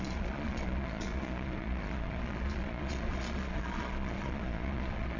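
A few light metallic clicks and knocks of a stainless-steel tray and utensil being handled on a steel counter, over a steady low background hum.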